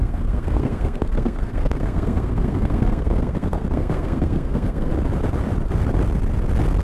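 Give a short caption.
Wind rushing over the microphone of a motorcycle riding at road speed, with the bike's engine running underneath.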